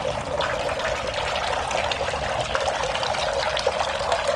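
Small garden fountain running: water trickling from its spouts and splashing steadily into the basin.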